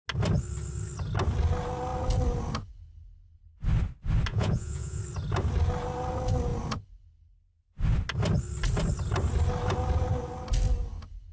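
A mechanical whirring with a steady whine and sharp clicks, heard three times in near-identical runs of about three seconds, with short pauses between.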